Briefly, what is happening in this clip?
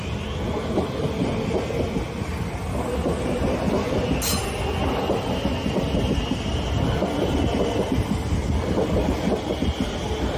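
Siemens Nexas electric suburban train passing close by, its wheels clattering over the rail joints in a steady run of knocks.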